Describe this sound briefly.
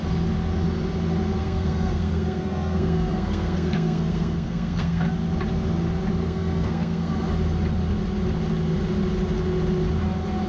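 Cat 305.5E mini excavator's diesel engine running steadily under load, heard from the operator's seat.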